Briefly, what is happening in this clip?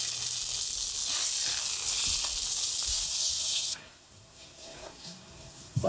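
Chicken breast and chopped garlic sizzling in oil in a frying pan, a steady hiss.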